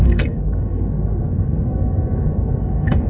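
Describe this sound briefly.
Car driving, heard from inside the cabin.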